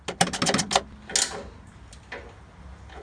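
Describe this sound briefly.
17mm ratchet spanner clicking in rapid runs as bolts are wound into a steel bracket on a chassis crossmember.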